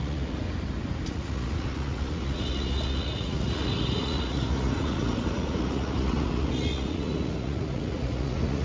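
Road traffic on a city street: a steady low rumble of passing vehicles. A thin high tone is held for about two seconds near the middle and comes back briefly at the end.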